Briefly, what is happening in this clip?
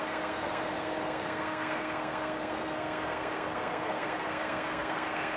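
Small electric RC airplane motor and 5-inch propeller in flight, a steady hum and whine over a dense rush of air noise.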